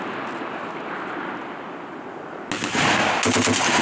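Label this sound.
machine gun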